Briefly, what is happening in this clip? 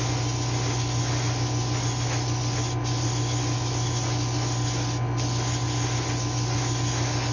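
Gravity-feed airbrush spraying 2K urethane clear coat, a steady hiss that breaks off briefly a few times, over a steady low hum.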